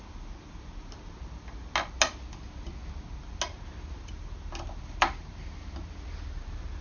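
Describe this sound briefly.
Scattered sharp metallic clicks of a T-handle hex key working the socket-head bolts on a steel drill-press table carriage as they are loosened.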